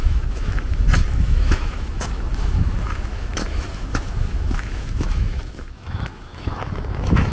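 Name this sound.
footsteps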